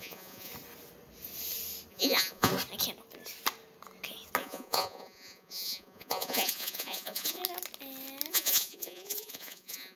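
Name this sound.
plastic wrapper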